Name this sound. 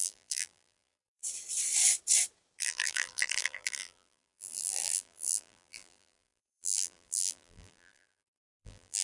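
aerosol spray can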